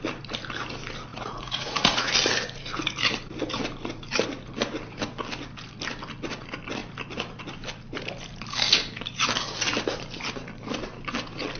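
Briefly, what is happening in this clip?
Two people biting into and chewing firm white-fleshed peaches: repeated crunching bites with chewing in between, several bites standing out louder than the rest.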